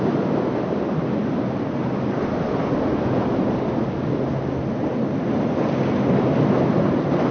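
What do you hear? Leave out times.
Rough surf breaking in waves, with wind buffeting the microphone.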